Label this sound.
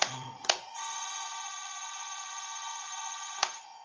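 RC loader motor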